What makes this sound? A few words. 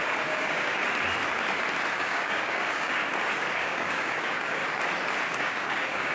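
applause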